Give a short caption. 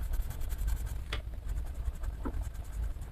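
Grey colored pencil scratching on a coloring-book page in quick, continuous shading strokes.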